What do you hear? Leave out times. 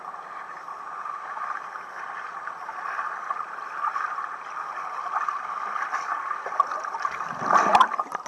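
Muffled, steady water noise heard through an action camera's waterproof housing held underwater in a swimming pool.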